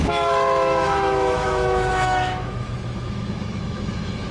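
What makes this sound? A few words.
freight train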